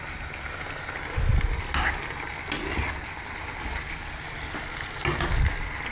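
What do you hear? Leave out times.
Sauce of swordfish, aubergine and cherry tomatoes sizzling in a frying pan.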